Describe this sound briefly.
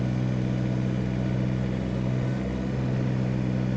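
Kubota BX1850 compact tractor's three-cylinder diesel engine running steadily.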